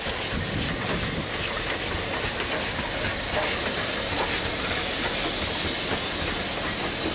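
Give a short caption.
Two double-headed steam tank locomotives and their passenger coaches pass close by with a steady rush of noise.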